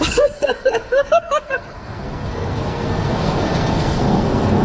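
A man's voice in quick short bursts, then a low rumble that builds and holds: traffic rolling over the concrete interstate bridge overhead.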